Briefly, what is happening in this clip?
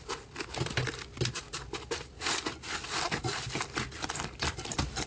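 Crunchy slime being squeezed and pressed by hand, making a dense run of small crackles and pops.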